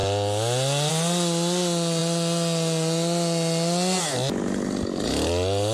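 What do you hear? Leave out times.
Stihl chainsaw bucking a dead ash log into firewood rounds.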